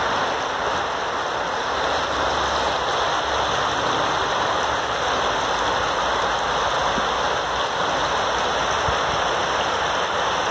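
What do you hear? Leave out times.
Steady rush of a wide, fast-flowing river.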